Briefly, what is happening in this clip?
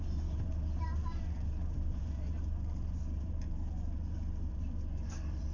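Cabin of an Alexander Dennis Enviro400 MMC hybrid double-decker bus with BAE Systems drive, moving through traffic: a continuous low rumble of drivetrain and road.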